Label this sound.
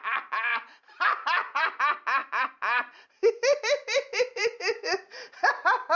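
laughter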